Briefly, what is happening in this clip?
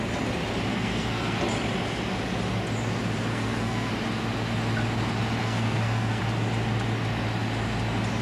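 Business-jet turbofan engines running at taxi power.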